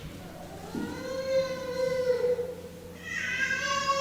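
A faint high-pitched voice making two long, drawn-out notes that bend in pitch, one about a second in and another near the end.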